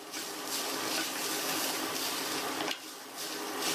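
Grated coconut and fried pirandai (adamant creeper) stems being stirred with a wooden spatula in a stainless-steel pan: a steady frying hiss with the scrape of the spatula, dipping briefly about three seconds in.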